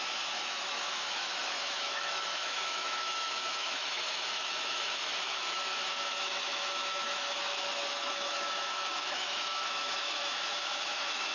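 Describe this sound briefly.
Roomba robot vacuum running as it drives across a pool table: a steady whir of its motors and brushes, with a faint high tone that comes and goes and a few short sharp knocks.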